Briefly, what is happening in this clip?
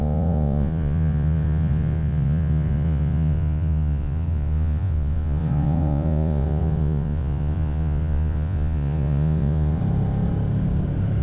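Aprilia RSV R motorcycle engine pulling hard, its revs rising in repeated spells as it accelerates through the gears.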